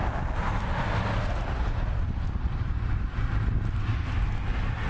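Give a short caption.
Wind rumbling on a bike-mounted camera's microphone while cycling beside a road.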